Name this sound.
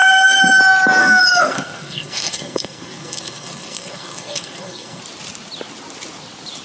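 rooster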